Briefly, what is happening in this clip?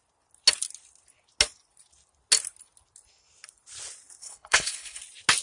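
Hatchet chopping small branches off a felled tree.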